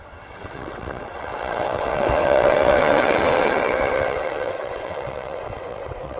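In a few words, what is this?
locomotive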